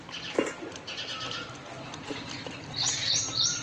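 A dog eating bread from a stainless-steel bowl: scattered clicks and crunches of teeth on food and bowl, the sharpest about half a second in. Birds chirp in the background, with a quick run of about four loud high chirps near the end.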